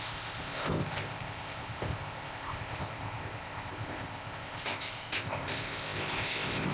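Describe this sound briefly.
Minibus's MWM 4.12 TCE four-cylinder diesel running steadily.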